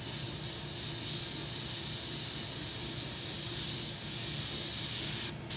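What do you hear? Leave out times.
Airbrush spraying paint in a steady, continuous hiss.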